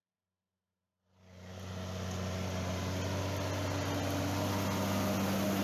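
Fendt Favorit 711 tractor's six-cylinder diesel engine running steadily at constant speed under load while pulling a plough. The sound fades in about half a second in, after a short silence.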